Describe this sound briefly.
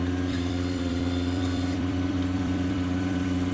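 Ventrac 4500Z compact tractor's engine running steadily at a constant speed as the machine drives along, with a few brief faint high hisses over it.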